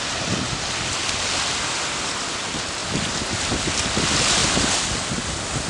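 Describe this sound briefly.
Small ocean waves breaking and washing up a sandy beach.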